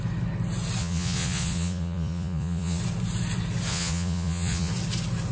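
Soft rustling of straw bedding as a newborn calf noses and steps about in its pen, over a steady low hum.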